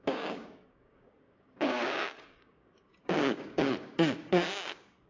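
Six fart sounds with a wavering pitch: two single blasts about a second and a half apart, then four more in quick succession.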